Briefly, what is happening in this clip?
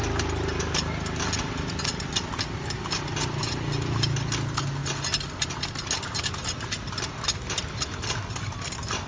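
A horse pulling a cart at a steady clip-clop, its hooves striking the paved road.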